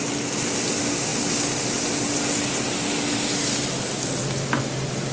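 Summer succotash vegetables (squash, peppers, corn, onions) sizzling steadily in a sauté pan over a gas flame, with a faint steady hum underneath and one small click about four and a half seconds in.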